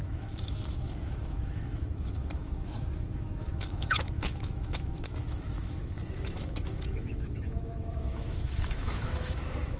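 Hands grabbing an eel in wet mud and leaf litter, with wet squelching and rustling over a steady low rumble. A cluster of sharp clicks comes about three and a half to five seconds in, and a brief rustling burst near the end.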